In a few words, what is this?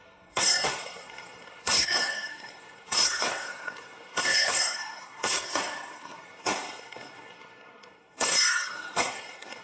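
pistol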